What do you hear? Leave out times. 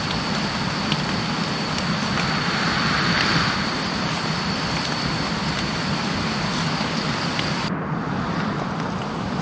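Tropical forest ambience: a steady hiss with a continuous high-pitched insect drone that swells softly a few times.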